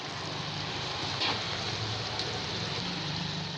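Chicken in chili sauce sizzling and simmering in a wok: a steady hiss over a low hum, with one sharp clack a little under one and a half seconds in and two faint ticks after it.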